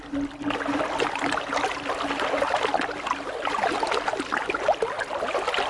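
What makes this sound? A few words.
water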